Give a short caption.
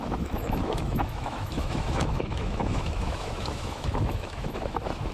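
Mountain bike riding over a rough dirt trail: tyres crunching over dirt and rocks, with constant clicks and knocks from the rattling bike, and wind buffeting the microphone.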